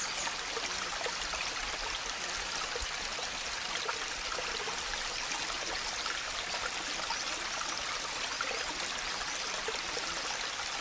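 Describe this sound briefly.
Steady running-water ambience: an even hiss with many small drips and splashes scattered through it, unchanging in level.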